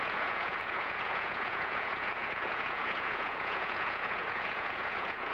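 Studio audience applauding steadily, a dense, even clatter of many hands clapping.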